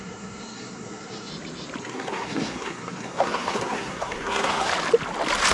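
A person wading through shallow stream water, legs sloshing and splashing with each step. The splashing grows louder over the second half as the wader comes closer.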